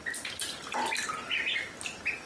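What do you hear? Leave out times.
Indian Runner ducklings peeping in short runs of high chirps while paddling in shallow bathtub water, with small splashes and drips throughout.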